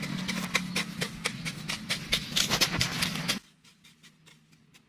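Dense crackling and rustling of footsteps through dry field growth over a low steady hum, cutting off abruptly about three and a half seconds in and leaving only faint rustle.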